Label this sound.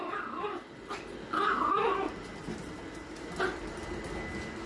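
dog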